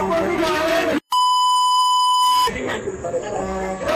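A loud, steady single-pitch beep lasting about a second and a half, a censor bleep edited over the audio. It cuts in after a brief dropout about a second in, with agitated men's voices shouting before and after it.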